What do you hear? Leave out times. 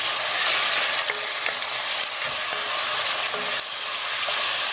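Raw chicken thigh pieces frying with a steady sizzle in hot oil with onion and ginger in a stainless steel pan, stirred with chopsticks and a wooden spatula that tick against the pan now and then.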